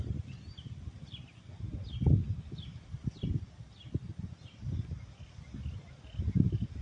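Wind buffeting the microphone in irregular low gusts, with a run of faint short bird chirps in the first half.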